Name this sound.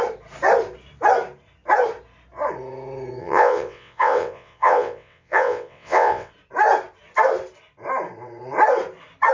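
dog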